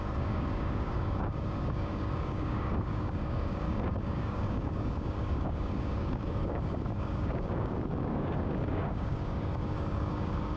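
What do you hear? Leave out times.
Yamaha motorcycle engine running while riding, with wind rushing over the microphone.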